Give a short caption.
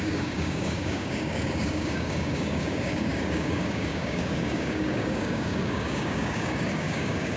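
Freight train's covered hoppers and tank cars rolling steadily past: a continuous rumble of steel wheels on rail, with repeated clicks of the wheels over the rail joints.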